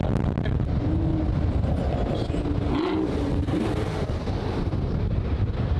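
Car engine running at road speed under heavy low road and wind rumble, its pitch rising and falling a couple of times as the cars accelerate in traffic.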